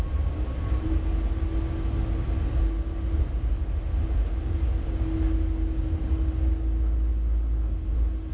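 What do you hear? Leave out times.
Inside the cab of a Class 189 (Siemens ES64F4) electric locomotive running along the line: a steady low rumble with a constant electric hum.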